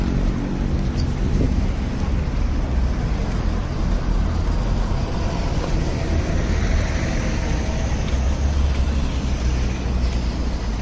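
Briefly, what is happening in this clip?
City street ambience: road traffic running past.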